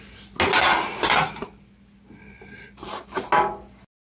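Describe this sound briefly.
Thin metal trading-card tin being handled and opened: a few sharp clinks and knocks of the tin lid.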